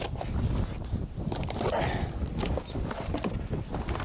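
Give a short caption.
Corrugated cardboard box being split apart and folded flat by hand: an irregular run of crackles, tears and scrapes.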